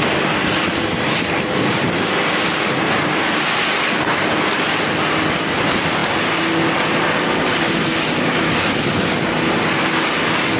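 Small boat's motor running steadily underway at speed, with water rushing past the hull and wind buffeting the microphone.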